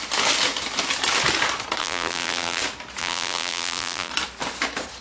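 Brown kraft paper bag rustling and crinkling as it is handled and unwrapped, in a rapid irregular run of crackles.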